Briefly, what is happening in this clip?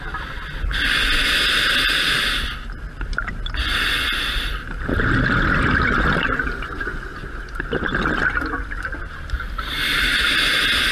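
Diver breathing underwater on a scuba regulator: hissing inhalations alternating with bubbling exhalations, about three slow breaths. A steady high whine runs underneath, with a few sharp knocks in the later part.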